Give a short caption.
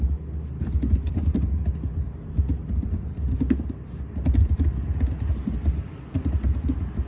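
Fast, continuous typing on a Logitech K380 keyboard.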